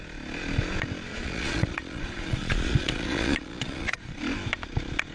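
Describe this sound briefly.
Dirt bike engine running under load.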